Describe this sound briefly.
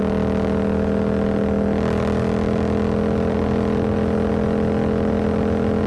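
Yamaha XSR700's 689 cc parallel-twin engine through an Akrapovic carbon full exhaust with the dB killer removed, heard from a helmet microphone at highway speed.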